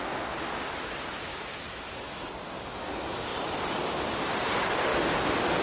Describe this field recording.
In the beach, Sound of the waves, Zoom H6 MS+ Rode NT4